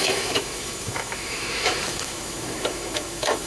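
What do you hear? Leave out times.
Light, irregular clicks and taps of a screwdriver and fingers working at the plastic case of a Macintosh LC 630.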